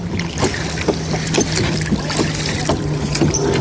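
Rowing boat under way: oars knocking and clunking in their rowlocks at irregular intervals, over a steady low hum.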